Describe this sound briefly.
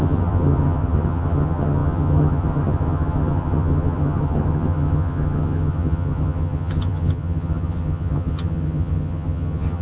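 Cabin noise of a 2018 Toyota C-HR crossover driving at road speed: a steady low rumble of tyres, road and engine.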